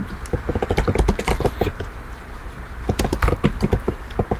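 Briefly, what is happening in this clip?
Typing on a computer keyboard: irregular runs of quick keystrokes.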